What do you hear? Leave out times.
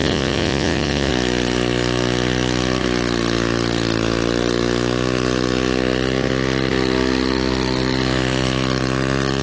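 Small lawn-mower petrol engine on a homemade tracked robot mower running steadily, its pitch dipping briefly and recovering now and then.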